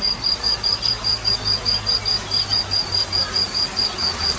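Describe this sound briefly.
Honeybees buzzing as they fly in and out of a wooden Warré hive's entrance, over a rapid, steady high-pitched chirping that breaks off briefly a few times.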